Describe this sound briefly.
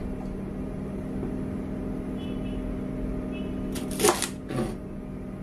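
Chef's knife chopping green beans on a plastic cutting board.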